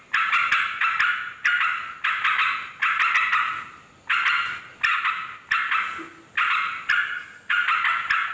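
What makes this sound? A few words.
bulbul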